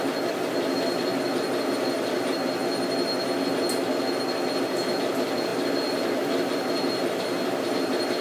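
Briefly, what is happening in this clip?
Metal lathe running steadily with its chuck spinning: a hum of several steady tones from the drive and gearing, with a thin high whine above, while a boring bar takes a light finishing cut in the bore.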